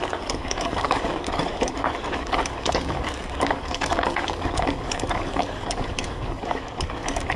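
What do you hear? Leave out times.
Mountain bike riding over a rough dirt trail: the bike rattles and knocks with irregular clicks over the bumps, over steady tyre noise on loose ground.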